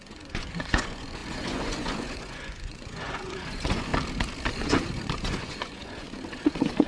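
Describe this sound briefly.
Mountain bike rattling over a rough trail.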